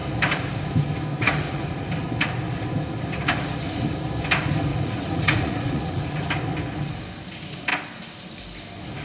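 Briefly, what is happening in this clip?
Miele PT 5136 tumble dryer running: a steady hum of the motor and drum, with irregular clicks and knocks from laundry tumbling inside.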